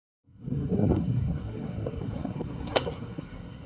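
Wind rumbling on the microphone, slowly fading, with one sharp crack about three seconds in.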